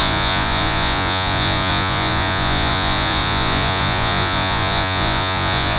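Steady room noise: a constant low hum with a hiss over it, with a couple of faint ticks about two and a half and four and a half seconds in.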